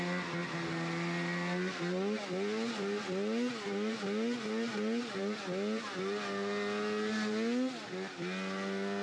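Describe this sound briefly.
Snowmobile engine running at a steady pitch under wind noise.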